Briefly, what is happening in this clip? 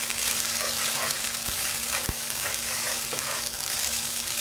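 Chicken masala and spaghetti sizzling in a hot nonstick pan, stirred and tossed with a wooden spatula, with soft scrapes and taps of the spatula against the pan.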